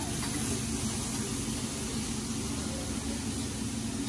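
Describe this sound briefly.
Chicken breasts sizzling on a hibachi steel griddle over a steady low hum.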